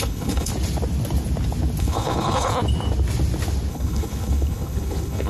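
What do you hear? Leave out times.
Dairy goats bleating.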